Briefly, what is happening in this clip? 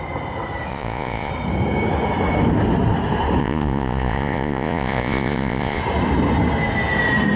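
A San Diego Trolley light-rail train running past close by on its way into the station.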